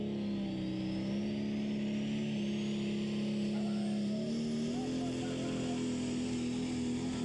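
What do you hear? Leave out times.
Prostock pulling tractor's diesel engine revving up under full load on a pull.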